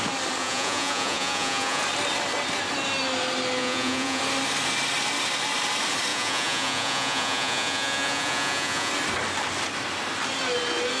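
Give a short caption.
SANY SY365C LC hydraulic excavator's diesel engine running steadily under load, its pitch dipping and recovering as the hydraulics work. The bucket tears into the roof and brick wall.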